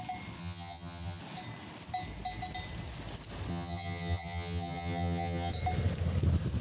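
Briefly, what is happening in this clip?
Bells on a flock of sheep and goats clanking on and off as the animals move, sometimes a single clang and sometimes a quick run of them.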